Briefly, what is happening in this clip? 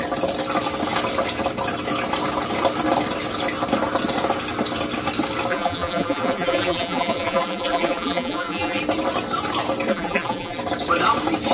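Steady trickling and splashing of water from an aquarium filter's return stream pouring into the tank.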